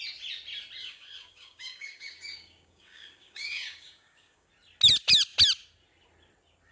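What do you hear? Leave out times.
Parrot calls.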